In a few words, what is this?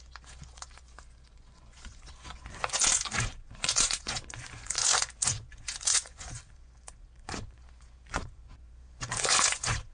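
slime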